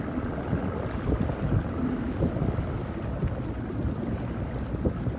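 Wind buffeting the microphone over choppy open water, with water sloshing. It cuts off suddenly near the end.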